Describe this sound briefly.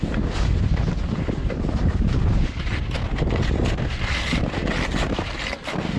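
Wind buffeting the action camera's microphone in an uneven low rumble, with irregular crunching and knocking of hunting skis moving over snow.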